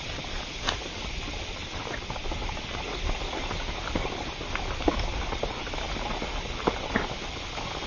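A horse walking on a wooded dirt trail: scattered, irregular light hoof clicks and crunches on leaves and twigs over a faint hiss.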